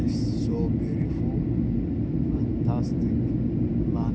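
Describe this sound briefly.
Steady airliner cabin noise during descent: a deep, even rush of engines and airflow, with faint voices in the background.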